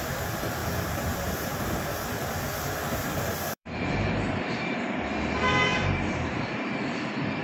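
Compressed-air spray gun hissing as it sprays paint, over the steady rush of a paint booth's air flow. The sound drops out for an instant about four seconds in, then the steady air rush resumes, with a short pitched tone about two seconds later.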